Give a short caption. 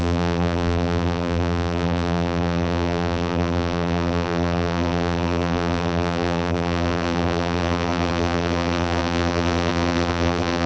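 Sea waves washing on the shore, with wind: a steady rushing that slowly swells and eases.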